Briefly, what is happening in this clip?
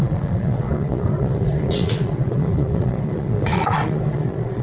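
Metal kitchen tongs clinking against cookware a few times as grilled eggplants are lifted onto a stone mortar.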